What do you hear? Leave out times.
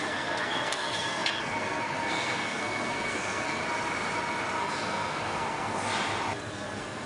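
Factory machinery running in a crankshaft plant.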